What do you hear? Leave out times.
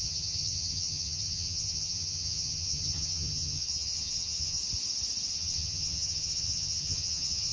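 Japanese cicadas (semi) singing: a loud, continuous shrill buzz that never breaks.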